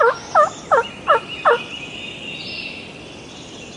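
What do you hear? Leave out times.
Turkey calling in the woods: a few single notes.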